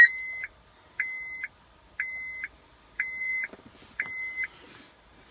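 Honda CR-V's dashboard warning chime sounding on switching the ignition back on: a long high tone that breaks off right at the start, then five short beeps at the same pitch about a second apart.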